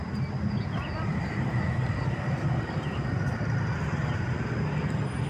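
Street ambience: a steady low rumble of road traffic, with a thin steady high tone and a few faint chirps over it.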